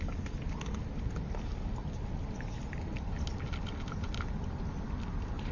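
Two cats eating dry kibble from a plate, crunching it in many small, irregular, crisp clicks.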